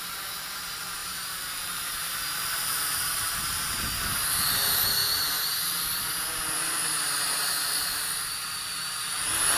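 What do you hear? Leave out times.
JJRC H8D quadcopter's propellers whining as it flies over close, the pitch wavering as the motors adjust.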